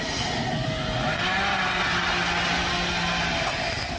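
A motor vehicle's engine or motor hum, rising in pitch about a second in and then holding steady, over outdoor background noise.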